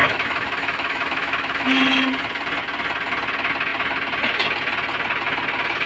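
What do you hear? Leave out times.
Sonalika DI 740 III tractor's diesel engine idling steadily.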